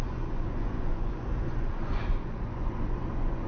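Chevrolet C8 Corvette cruising steadily, heard from inside the closed cabin: a continuous low engine drone mixed with tyre and road rumble.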